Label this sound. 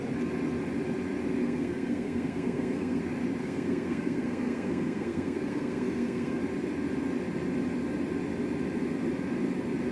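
hammer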